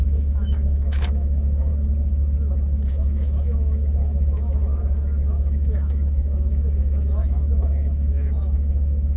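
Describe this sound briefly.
BMW E36 320i 24-valve straight-six idling steadily while the car waits at a hill-climb start line, heard from inside the cabin.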